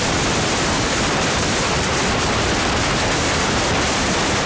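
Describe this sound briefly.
Steady rush of wind and running noise at the open window of a moving Rhaetian Railway train, with heavy wind buffeting on the microphone.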